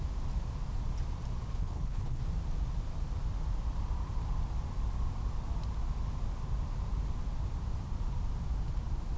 Berlin, Tempelhofer Feld - former shooting range, ambience
01:00 Berlin, Tempelhofer Feld
Deutschland, 2 June 2020, 01:00